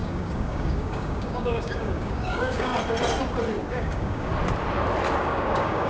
lisbon, goethe institut - garden, construction work
recorded in the garden of goethe institut, workers fixing a roof. various sounds of construction works in this part of the city
Lisbon, Portugal, 30 June 2010